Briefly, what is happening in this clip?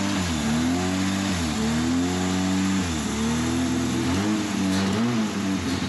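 A V6 car engine starts and runs on starter fluid sprayed into its intake.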